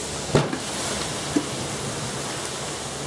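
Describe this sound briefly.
Charges going off inside a CRT television in a vented discharge.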